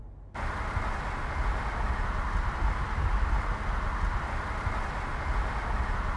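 Mercedes-Benz A-Class driving along a road: steady engine and tyre noise that starts abruptly about half a second in, after a faint low hum.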